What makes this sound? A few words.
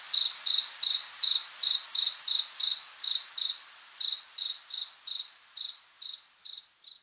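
cricket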